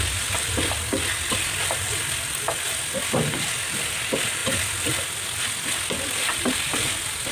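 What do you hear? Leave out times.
Chicken pieces sizzling in hot oil in a non-stick frying pan, with a wooden spatula scraping and tapping against the pan as they are stirred and turned.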